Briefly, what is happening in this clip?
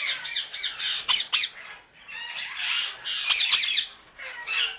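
Caged Alexandrine and ring-necked parakeets giving harsh, rapidly repeated squawks in quick runs with short gaps.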